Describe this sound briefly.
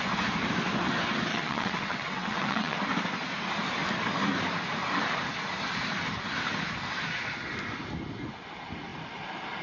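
Indian Railways express train of LHB coaches passing through a station at speed.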